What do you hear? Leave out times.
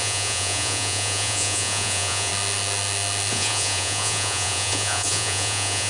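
Steady electrical hum from the home-built punched card reader's motor and electrics, with a handful of light, sharp mechanical clicks scattered through it.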